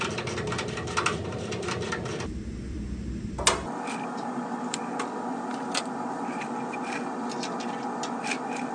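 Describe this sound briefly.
Workshop handling sounds: scattered light clicks and scrapes of metal brackets and sheet metal being fitted and handled, over a steady background hum.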